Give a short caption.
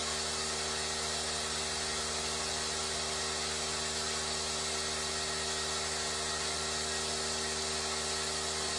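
Milking parlour machinery running: a steady, unchanging hum and hiss from the milking machine's vacuum system, with no breaks or changes.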